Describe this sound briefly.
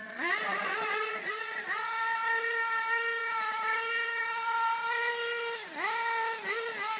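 Nitro RC buggy's small internal-combustion engine revving hard and dropping back to a low idle again and again, with quick rising and falling whines as the throttle is blipped and released.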